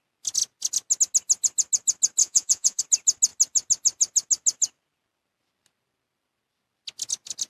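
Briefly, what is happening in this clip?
Velvet-fronted nuthatch (rambatan paruh merah) calling.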